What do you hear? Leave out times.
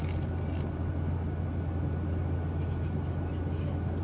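Steady drone of a jet airliner's cabin in flight: turbofan engines and airflow noise.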